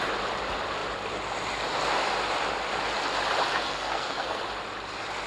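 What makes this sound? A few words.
ocean waves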